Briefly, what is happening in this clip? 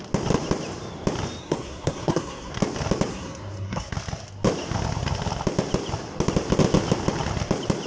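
A fireworks display: aerial shells going off in a rapid, irregular string of sharp bangs, over a steady hiss.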